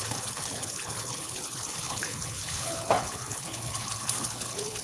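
Hot oil sizzling steadily in a frying pan of onion-tomato masala with freshly added yogurt and ground spices, as the masala starts to fry. A short click about three seconds in.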